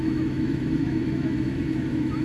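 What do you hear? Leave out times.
Steady low rumble inside the cabin of a Boeing 787-8 airliner taxiing slowly to the gate after landing.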